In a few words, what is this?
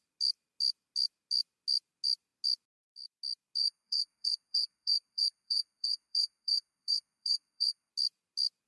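insect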